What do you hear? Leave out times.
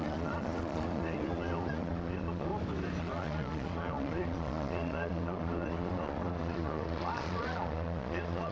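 The V8 engines of a pack of Ford Crown Victoria race cars running steadily at low speed, with a few slight pitch changes as the cars circle slowly in single file.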